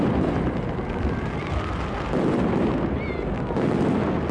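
Aerial fireworks bursting overhead: three loud bursts, one at the start, one about two and a half seconds in and one near the end.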